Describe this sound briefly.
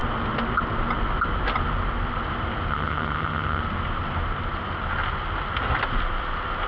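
Steady road and engine noise inside a moving car, heard through a dashcam microphone.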